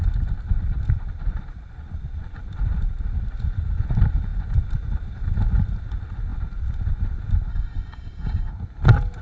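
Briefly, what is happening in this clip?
Mountain bike riding down a rough dirt trail: a continuous rumble of tyres and frame over bumpy ground with wind on the microphone. Two sharp knocks as the bike jolts over the terrain.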